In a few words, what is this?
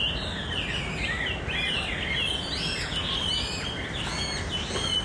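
birds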